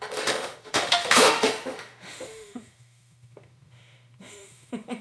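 Plastic toy bucket of a shape sorter and its contents knocked off a counter by a parrot, clattering loudly onto the hard floor for about two seconds.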